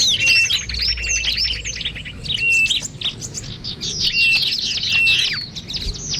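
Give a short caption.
Bird-lure (pikat) recording of many small songbirds chirping and trilling at once: a dense, high-pitched chorus of fast chirps, sweeping notes and rapid trills, with one short call repeated over and over underneath.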